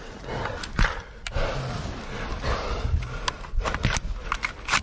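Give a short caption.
Close automatic gunfire in a trench fight.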